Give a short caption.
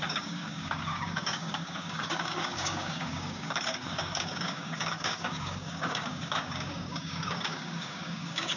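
JCB 3DX backhoe loader's diesel engine running steadily under hydraulic load as the backhoe arm works, with frequent sharp clanks and knocks from the bucket and its linkage scraping and striking soil and the road edge.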